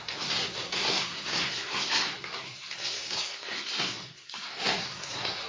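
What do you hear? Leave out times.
White PTFE thread-seal tape being pulled off its roll and wound around the threads of a chrome shower-mixer leg fitting by hand: a run of irregular rustling, scratchy strokes.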